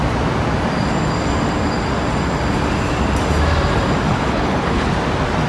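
Steady city street traffic noise, an even rumble of passing vehicles, with a faint high whine through the middle.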